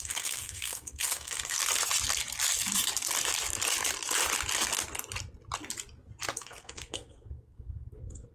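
Foil wrapper of a Topps Chrome baseball card pack crinkling as it is opened and handled. The crinkling is dense for about five seconds, then gives way to a few short rustles.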